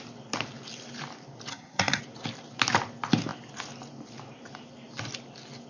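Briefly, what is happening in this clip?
Eggplant salad being mixed by hand in a plastic container: irregular wet squishes of sliced onion, tomato and eggplant, with small clicks and taps of fingers against the plastic sides.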